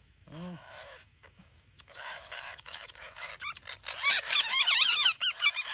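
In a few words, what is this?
parakeet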